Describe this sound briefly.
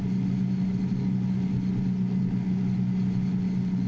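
Drag boat's exposed carbureted engine running at a steady, even cruise, held easy during its break-in period, with water rushing past the hull.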